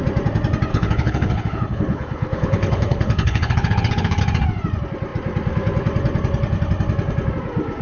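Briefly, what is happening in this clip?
Motor outrigger boat's (bangka) engine running under way, its speed rising and falling several times.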